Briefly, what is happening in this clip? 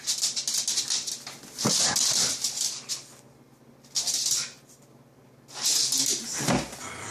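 Dog play during a tug-of-war over a hand-held toy: a few barks mixed with bursts of scuffling and rustling on a fabric chair, coming in four or five spells with short lulls between.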